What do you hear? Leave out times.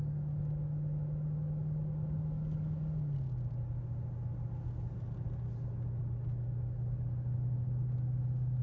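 Supercharged 6.2-litre Hemi V8 of a 2015 Dodge Charger SRT Hellcat heard from inside the cabin, droning at moderate revs.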